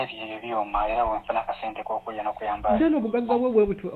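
Speech only: a person talking steadily, with no other sound standing out.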